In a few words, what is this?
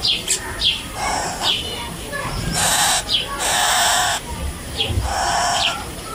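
parrot chick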